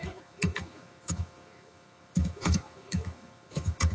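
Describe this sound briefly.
Typing on a computer keyboard.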